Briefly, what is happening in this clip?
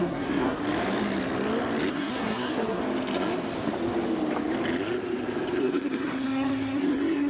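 Several racing stock car engines revving hard as the cars lap a bend.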